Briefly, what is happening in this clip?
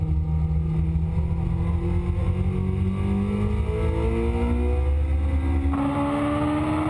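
Kawasaki ZX-7R inline-four engine heard from onboard under hard acceleration.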